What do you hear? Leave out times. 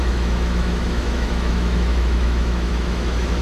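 Loud, steady machinery hum in a ship's engine room.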